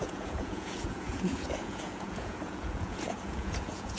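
Rumbling, rustling handling noise as the phone's microphone rubs against a dog's fur while the dog nuzzles in close against a man's chest and chin.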